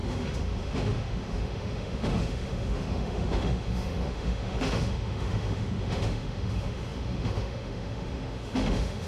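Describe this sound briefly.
KiHa 120 diesel railcar running along the line, heard from the cab.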